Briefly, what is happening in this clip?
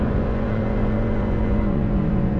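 Yamaha MT15's 155 cc single-cylinder engine running under way.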